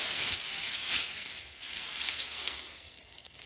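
Plastic shopping bag crinkling and rustling as yarn cakes are tipped out of it, dying down about two and a half seconds in.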